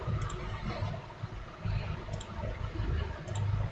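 A few faint computer mouse clicks, short and spread out, over low background noise.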